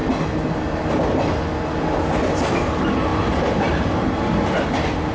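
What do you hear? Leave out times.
Cabin noise inside a 115 series electric train car running along the line: a steady rumble with the wheels clicking over rail joints.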